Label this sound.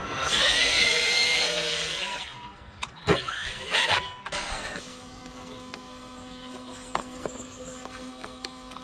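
RC car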